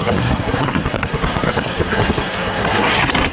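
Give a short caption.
Racing snowmobile engine running hard, its pitch rising and falling as the throttle changes, with constant knocking and clattering from the sled and track working over a bare, bumpy dirt trail with little snow. Wind buffets the helmet-mounted microphone.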